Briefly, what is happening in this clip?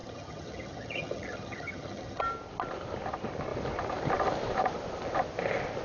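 Tall grass swishing and crackling against a person pushing through it on foot.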